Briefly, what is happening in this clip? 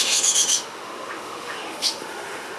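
A swallow twittering.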